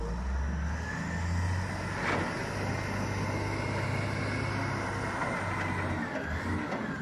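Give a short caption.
Caterpillar 980C wheel loader's diesel engine working under load, revving up and down so its pitch rises and falls again and again as it pulls and carries a large log.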